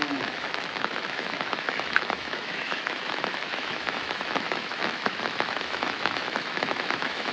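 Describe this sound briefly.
Steady rain falling, with many distinct close drop hits among the even wash.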